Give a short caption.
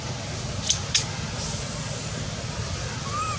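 Steady low outdoor rumble.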